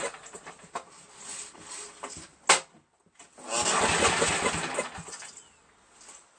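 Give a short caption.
Briggs & Stratton 11 HP single-cylinder engine on a generator being pull-started.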